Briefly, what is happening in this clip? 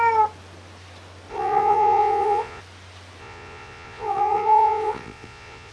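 Domestic cat crying.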